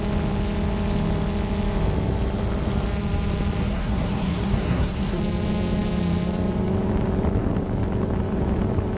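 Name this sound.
drone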